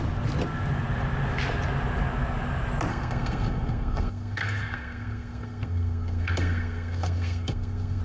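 Hand-tool and hose handling noise: a few sharp clicks and knocks as rubber coolant hoses and their spring clamps are worked off a radiator's fittings, under a steady low hum.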